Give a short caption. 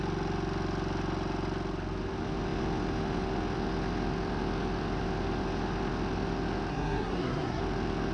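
1942 Caterpillar D2's two-cylinder gasoline pony engine running steadily.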